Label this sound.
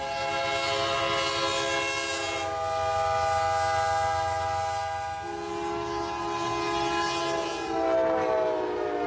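train horn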